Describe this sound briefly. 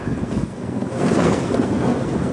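Dog sled runners gliding over packed snow behind a husky team, a steady rushing hiss, with wind buffeting the microphone.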